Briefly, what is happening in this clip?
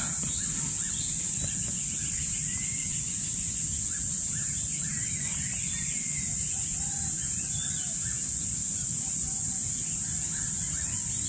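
Outdoor ambience dominated by a steady, high-pitched insect chorus, with scattered faint bird chirps and a low rumble underneath.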